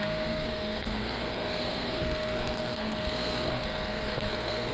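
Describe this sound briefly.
Shark Navigator upright vacuum cleaner running steadily with a constant motor whine, passing over a shag rug and tile floor. Scattered clicks and crackles of debris being sucked up through it.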